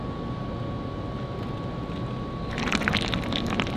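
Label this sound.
molten metal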